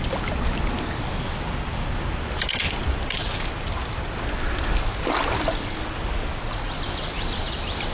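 A few short splashes of river water as a hooked smallmouth bass thrashes at the surface and is lifted out by hand, the loudest about two and a half seconds in and another around five seconds in.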